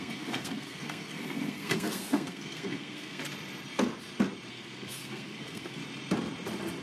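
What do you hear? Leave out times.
Rear-loader garbage truck engine running while plastic garbage carts are tipped into the rear hopper.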